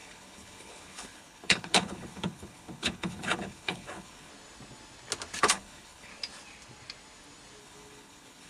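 Metal clinks and knocks as a steel toolpost drill body is handled and seated in a lathe's toolpost block: a run of sharp knocks from about one and a half seconds in, and a single loud knock about five and a half seconds in.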